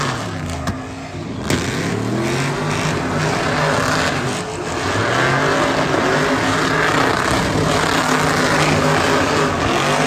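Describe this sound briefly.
Chevrolet pickup truck engines revving hard, rising and falling again and again as the trucks spin donuts, over the hiss and screech of rear tires spinning on the asphalt in a burnout.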